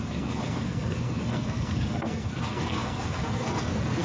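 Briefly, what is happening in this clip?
Wind buffeting the microphone over a steady low rumble.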